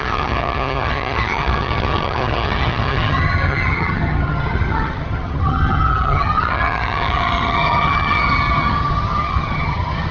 National Theater, Taiwan - Hurray
A group of high school students are practicing performances, Children and high school students each cheers, Sony PCM D50 + Soundman OKM II